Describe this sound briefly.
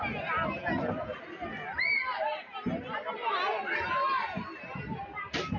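Children's high-pitched voices calling and chattering while they play.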